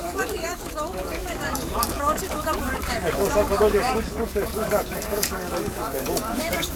Benkovac, Benkovački sajam, Kroatien - living animals
The section of fowl, rabbits and dogs on the trade fair. Beside the sound of chicken, ducks, goose and songbirds you hear the strapping of adhesive tape, with which the cardboxes are closed, when an animal has been sold.